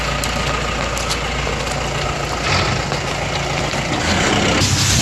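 An engine idling steadily, a low drone.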